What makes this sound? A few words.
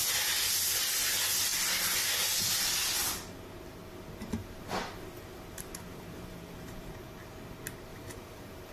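compressed air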